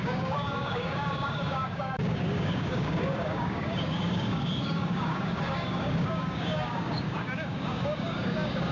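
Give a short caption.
Many motorcycle and scooter engines running at low speed in a procession, with short horn toots several times and voices of the crowd shouting over them.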